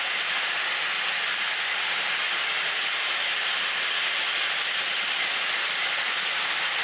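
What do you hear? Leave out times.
Two Plarail battery-powered toy shinkansen trains, an E5 and an E6 in full formation, running together on plastic track, giving a steady whir from their small motors and wheels.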